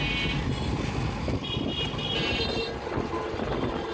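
Street traffic noise heard from a moving rickshaw, with high-pitched horn toots: one short toot near the start and a longer, broken one about two seconds in.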